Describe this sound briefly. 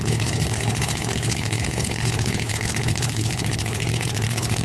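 A 1969 Camaro drag car's engine idling steadily as the car rolls slowly along the track.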